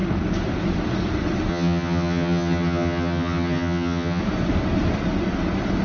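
Steady low rumble of a tram running along the street, heard from inside the car.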